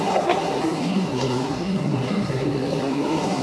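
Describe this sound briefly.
Off-road vehicle's engine running steadily at low speed, heard from inside the cab while driving slowly over a grass track, with a couple of brief clicks from the cab.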